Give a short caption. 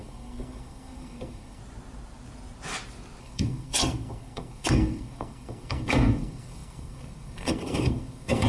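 Metal parts of a Powerbuilt 6-ton bottle jack being handled and fitted together by hand during reassembly.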